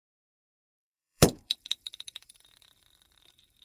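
A small hard object hitting a hard surface once, loudly, about one and a half seconds in, then bouncing in a run of quickening clinks with a high ring that die away.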